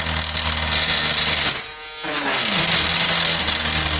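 Handheld rotary tool with a grinding bit running steadily, slowly grinding a hole into a plastic computer case cover. It drops out briefly about halfway through, then runs again.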